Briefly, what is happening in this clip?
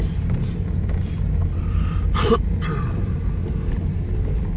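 Low, steady rumble of a car heard from inside the cabin while driving on a bumpy dirt field road: engine and tyres on the rough track.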